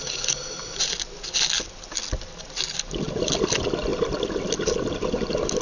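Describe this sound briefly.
Scuba diver breathing through a regulator: short hissing inhales alternate with long rushes of exhaled bubbles, about three breaths in all.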